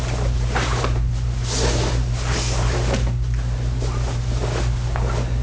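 Steady low electrical hum, with brief swishing rustles about once a second from a karate uniform and feet moving on a carpeted floor as a kata is performed.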